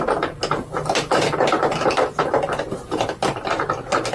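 Irregular light clicks and taps of hands and a small screwdriver working a wing strut and its screw on a model airplane's fuselage.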